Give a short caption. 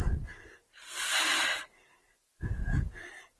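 A woman breathing hard from exertion during a dumbbell split-squat set, heard close on a clip-on microphone.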